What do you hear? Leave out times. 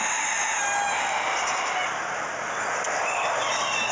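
A rooster crowing.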